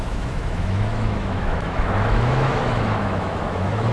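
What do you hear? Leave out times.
Audi taxi driving through a snowstorm: a steady rush of wind and tyres over a low engine hum.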